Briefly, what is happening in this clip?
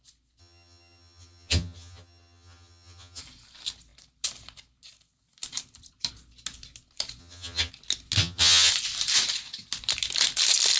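Baseball cards handled, giving a few scattered sharp clicks.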